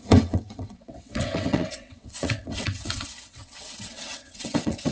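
Plastic panels of a model shipping-container display case being handled and fitted together: a sharp click about a third of a second in, then light knocks and scraping as the parts are moved and seated.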